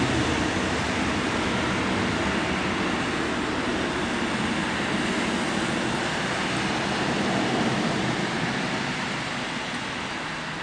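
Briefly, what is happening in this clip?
Boeing 757-300's jet engines at takeoff power during the takeoff roll on a wet runway.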